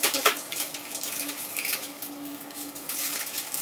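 A few sharp clicks in the first half second, then light scattered metallic ticks from handling a bicycle's handlebars and stem, over a faint steady hum.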